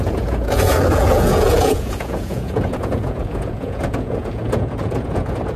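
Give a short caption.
Steady rain falling.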